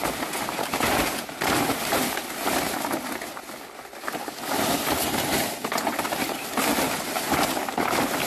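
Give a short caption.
Rustling of large dong leaves and undergrowth as they are picked and handled, with a few sharp snaps.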